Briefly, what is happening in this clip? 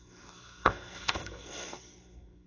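A book page being turned by hand.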